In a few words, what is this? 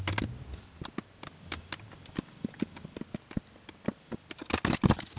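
handling noise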